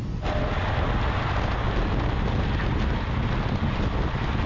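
Passenger train running: a loud, steady rumble with wind buffeting the microphone, getting abruptly louder about half a second in.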